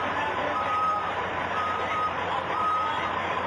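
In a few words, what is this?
reversing alarm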